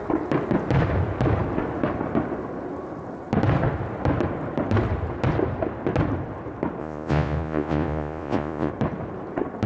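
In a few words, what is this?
fireworks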